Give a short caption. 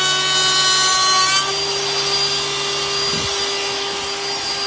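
Ryobi 18V cordless trim router running with a steady high whine as it trims the overhanging plywood gussets flush with the wooden rudder frame.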